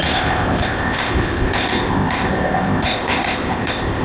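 Stylus tapping and rubbing on the glass screen of an interactive display as words are handwritten: a string of short, sharp clicks at irregular intervals.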